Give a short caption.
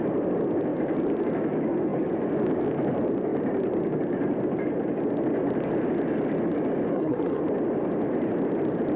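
Freight train rolling past: a steady rumble of locomotive and hopper cars on the rails.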